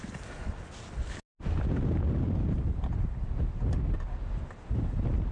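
Wind rushing over a GoPro action camera's microphone while a hardtail mountain bike rolls down a dirt trail, with a few short knocks over bumps. The sound cuts out completely for a moment about one and a half seconds in, then comes back louder.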